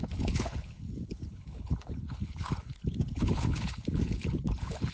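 Water splashing and draining from a China duari, a long fine-mesh box-trap fishing net, as it is hauled and shaken in shallow water, over a heavy, uneven rumble of wind on the microphone.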